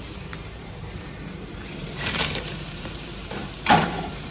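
Hot oil in a frying pan sizzling faintly after the fried prawn pakodas have been lifted out, with one short louder noise about four seconds in.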